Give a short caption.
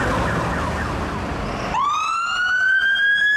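UK police siren winding up in a wail.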